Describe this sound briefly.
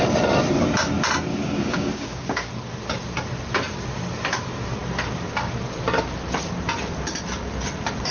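Rice noodles sizzling in a wok over a gas wok burner, which gives a steady low rumble, while a metal ladle scrapes and clacks against the wok as they are stir-fried.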